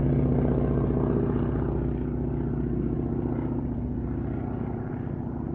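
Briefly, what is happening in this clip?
Airplane in flight.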